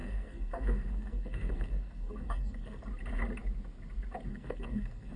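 Wind buffeting the camera microphone with a low rumble, while choppy river water laps and slaps irregularly against the hull of a small outboard-powered boat.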